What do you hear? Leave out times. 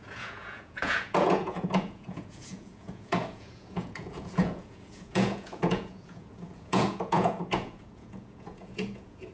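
Plastic parts of a Click and Grow Smart Garden 9 being handled and fitted together.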